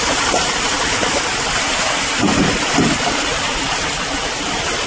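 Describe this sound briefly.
Marinated pork and its marinade sizzling in a hot pan, a steady hiss, as it is stirred with a spatula.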